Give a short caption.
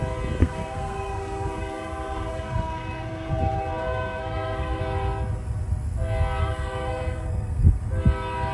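Union Pacific diesel freight locomotive's multi-chime air horn sounding a grade-crossing warning.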